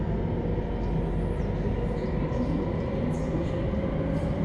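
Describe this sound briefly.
Alstom Metropolis C830C metro train running through a tunnel, heard from inside the car.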